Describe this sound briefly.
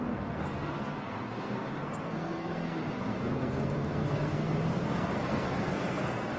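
V/Line Sprinter two-car diesel railcar running past, a steady diesel engine drone with faint shifting tones over the rumble of wheels on the track.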